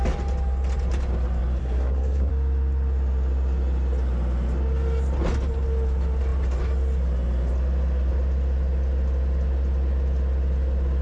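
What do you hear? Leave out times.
A vehicle engine running steadily at an even speed.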